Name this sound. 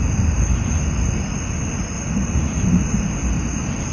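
thunder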